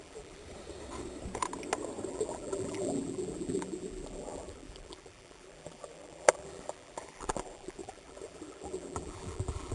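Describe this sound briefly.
Scuba regulator breathing heard underwater through a camera housing.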